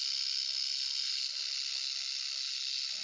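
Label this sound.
laser welder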